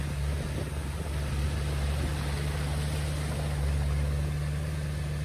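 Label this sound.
bulldozer engine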